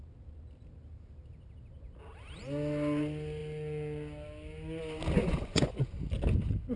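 Electric motor and propeller of a small foam RC plane spooling up about two seconds in with a quickly rising whine, then running at a steady pitch. From about five seconds in, loud rustling and knocks of handling close to the microphone.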